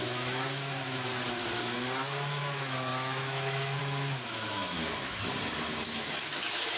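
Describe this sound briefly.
Rally car engine running at changing revs.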